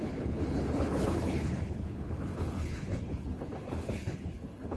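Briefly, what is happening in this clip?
Covered hopper cars of a freight train loaded with potash rolling past, a steady heavy rumble with repeated wheel clacks over the rail joints.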